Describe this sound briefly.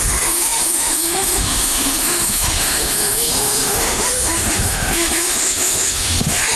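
Several nitro RC buggies' small glow-fuel engines buzzing at high pitch, overlapping and revving up and down as the cars race around the track.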